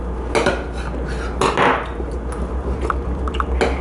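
Metal spoons clinking and scraping against soup bowls, with a few sharp clinks and lighter taps between them.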